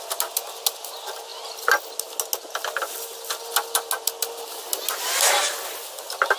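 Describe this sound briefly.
Machete (cane knife) chopping leafy tree branches: irregular sharp chops and snaps.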